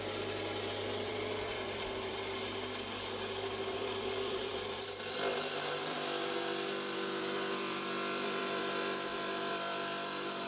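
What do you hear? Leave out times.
Electric rock saw running steadily as it cuts through an agate nodule.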